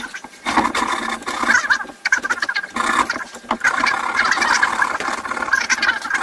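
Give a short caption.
Irregular scratching and rubbing of a cotton-tipped stick working over a painted carved wooden surface, with quick clicks scattered throughout.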